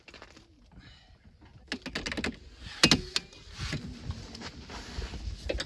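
Clicks, knocks and rustling of fabric as a person climbs into and settles inside a hard-shell rooftop tent on a pickup, starting about one and a half seconds in with the loudest knock about halfway through.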